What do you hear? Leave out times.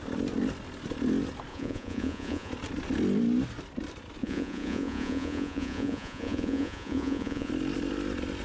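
Motorcycle engine revving up and dropping back again and again under uneven throttle, as when a bike is ridden over a rough creek bed.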